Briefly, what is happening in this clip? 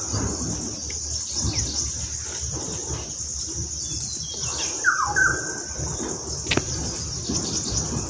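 Steady, high-pitched insect drone.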